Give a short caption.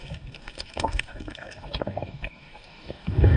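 Water sloshing and gurgling close to the camera in irregular low surges, with scattered clicks and a thin steady high tone underneath.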